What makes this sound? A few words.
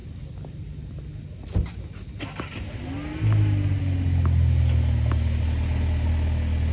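engine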